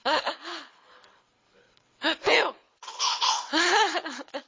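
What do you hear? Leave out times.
A baby laughing hard at peek-a-boo, in several high-pitched bursts of belly laughter with short pauses between them.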